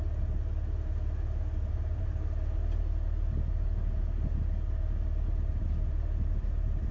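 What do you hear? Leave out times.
Off-road vehicle's engine idling steadily while the vehicle stands still.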